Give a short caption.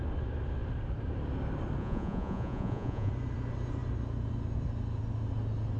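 A motor vehicle's engine running continuously, its low hum rising and falling in pitch as it speeds up and slows down, over a steady rush of noise.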